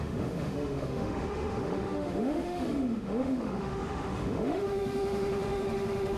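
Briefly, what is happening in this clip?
Motorcycle engines running on the road under a rush of wind noise.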